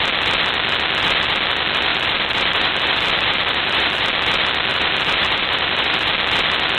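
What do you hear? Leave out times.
Loud, steady hiss of static from a faulty audio recording, even throughout with no other sound standing out of it.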